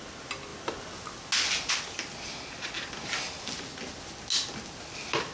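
A few sharp metallic clicks and knocks with faint rustling as a Surron Light Bee's front wheel is worked into the fork and the axle slid through. The sharpest knock comes about four and a half seconds in.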